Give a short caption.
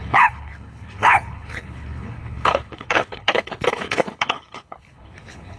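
Small dog barking.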